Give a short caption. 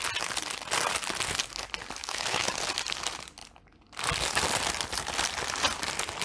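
Clear plastic wrapping crinkling and rustling as it is pulled open and off a bundle of small bagged diamond-painting drills, with many short crackles.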